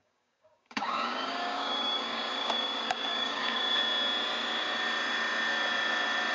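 Electric meat grinder running while grinding tomatoes, a steady motor whine with a constant high tone. It starts suddenly about a second in and stops suddenly near the end.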